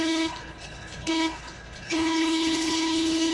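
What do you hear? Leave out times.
A small diesel switcher locomotive's horn sounds the grade-crossing signal, long, long, short, long, after a brief stuttering toot. It plays over a crossing warning bell ringing rapidly and the rising rumble of the approaching diesel engine.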